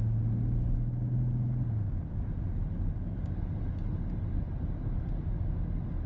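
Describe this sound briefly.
In-cabin sound of a BMW X5 30d's three-litre inline-six turbodiesel pulling under acceleration over road and tyre noise.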